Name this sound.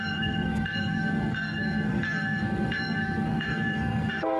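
train horn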